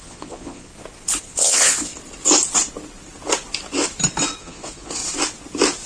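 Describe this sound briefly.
Chewing and mouth sounds of a person eating bhatura and chickpea curry.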